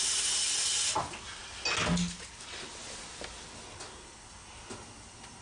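A steady hiss that stops about half a second in, then a brief loud clatter of kitchenware as the water pitcher is brought to the oven's sheet pan, followed by quiet room tone.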